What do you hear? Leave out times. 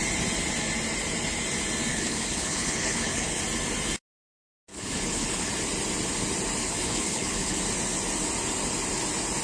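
Fire trucks running their pumps with high-pressure water jets spraying from the hoses: a steady, loud rush and hiss over engine noise.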